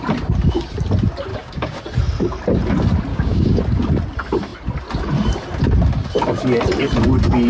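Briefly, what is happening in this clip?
Wind buffeting the microphone and waves slapping against the hull of a small drifting boat, in irregular low surges.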